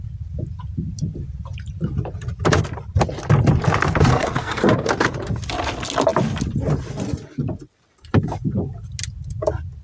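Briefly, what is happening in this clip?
Knocking and clattering of gear being handled in a small fishing boat over a steady low rumble.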